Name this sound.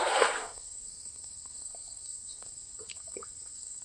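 cast net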